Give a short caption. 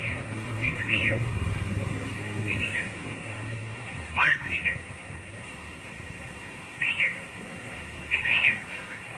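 Cockatiel chirping: a string of short, arched chirps.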